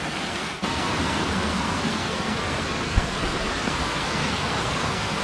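Waterfall rushing with a steady, even noise, with a brief dip about half a second in and a faint low thump a little past the middle.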